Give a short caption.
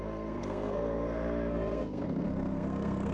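Motorcycle engine running as it is ridden off-road.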